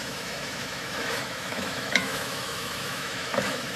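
Vegetable and chicken stir-fry sizzling in a hot cast-iron skillet while being stirred with a wooden spatula, with a few sharp clicks of the spatula against the pan.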